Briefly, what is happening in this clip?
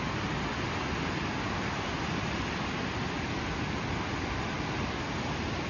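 Niagara River whitewater rapids rushing: a steady, dense wash of water noise.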